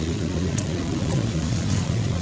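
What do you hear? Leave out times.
Steady low background rumble.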